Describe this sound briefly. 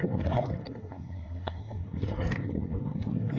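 Scuba diver breathing through a regulator, heard underwater.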